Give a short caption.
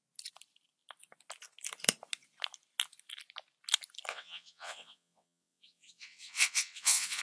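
Young leopard chewing raw meat: wet crunching bites in irregular bursts, with a couple of short pauses.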